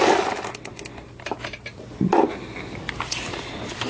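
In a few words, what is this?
power ratchet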